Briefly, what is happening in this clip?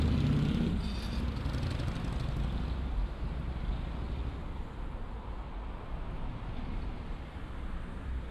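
Steady city road traffic.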